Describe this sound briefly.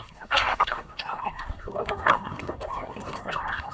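Flock of chickens clucking as they feed on scattered grain, with many calls overlapping throughout.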